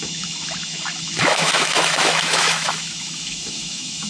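A hooked catfish thrashing and splashing at the surface beside the boat as it is reeled in: a burst of sloshing splashes lasting about a second and a half, starting about one and a half seconds in.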